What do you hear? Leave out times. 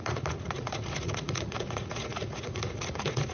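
A clear plastic stick rapidly stirring and whipping white candy mixture into foam in a small plastic toy sink basin: a fast, continuous run of clicking taps and scrapes against the plastic.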